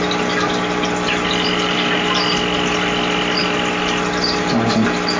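Male green-and-black poison dart frog (Dendrobates auratus) giving its courtship call: one high, steady call about three seconds long, starting about a second in. A steady low hum runs underneath, and a brief low sound comes about four and a half seconds in.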